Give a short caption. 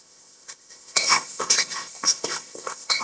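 A metal spoon clinks and taps against a jar and an aluminium pot.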